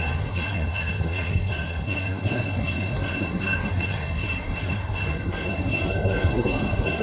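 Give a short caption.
Amtrak Superliner bilevel passenger cars rolling past close by, with their wheels rumbling and clattering on the rails.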